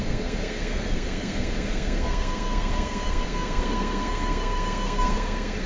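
Car's parking-sensor warning sounding a steady high beep for about three seconds, starting a little over one and a half seconds in and broken once briefly, over the car's low engine and cabin hum. The held tone is the warning for an obstacle very close as the car creeps into the bay.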